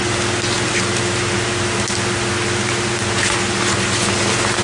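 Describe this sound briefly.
A backpack being handled: a few short light clicks and rustles.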